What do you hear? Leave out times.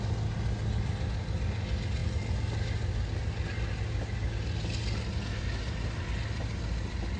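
Union Pacific freight train passing at close range.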